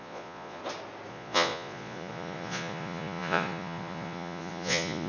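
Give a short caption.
Metal tongs clinking against glass canning jars and a glass dish as chunks of cooked beef are lifted into the jars: four sharp clinks, the first the loudest, with fainter ticks between.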